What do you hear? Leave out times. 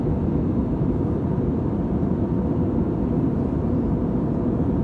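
Steady cabin noise inside an Airbus A320-214 in flight, heard from a window seat over the wing: the drone of its CFM56-5B turbofan engines and the rush of air past the fuselage, with a faint steady hum running through it.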